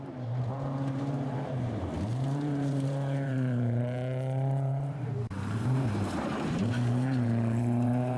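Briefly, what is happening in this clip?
Rally cars driven hard on a gravel special stage: engines held at high revs, the pitch falling and climbing again at several gear changes and lifts, with gravel noise from the tyres underneath.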